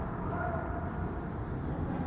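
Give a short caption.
Indoor ice hockey rink during play: steady scraping of skates on the ice.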